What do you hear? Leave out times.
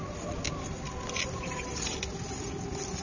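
Hands pressing and crumbling dry potting soil around strawberry plants and brushing their leaves: irregular light crackles and rustles.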